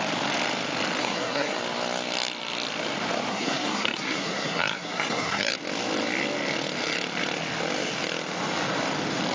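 A pack of racing quad bikes revving hard together, many engine notes overlapping and rising and falling as the riders work the throttles.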